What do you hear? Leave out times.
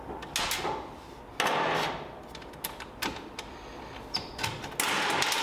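A 420 roller chain being taken off its sprocket by hand: irregular metal clinking and rattling.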